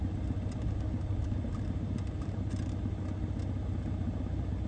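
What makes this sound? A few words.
aircraft engine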